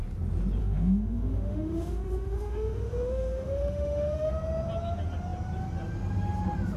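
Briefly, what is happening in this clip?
A city bus's ZF Ecomat automatic transmission whining, deafeningly loud, from inside the cabin. The whine climbs steadily in pitch as the bus accelerates.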